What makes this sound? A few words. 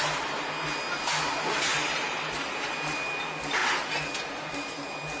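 forging hammer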